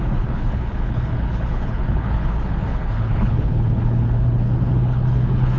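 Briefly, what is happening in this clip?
BMW M4 Competition's twin-turbo inline-six heard from inside the cabin while driving, its engine note rising and falling with the throttle.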